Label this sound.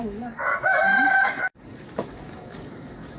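rooster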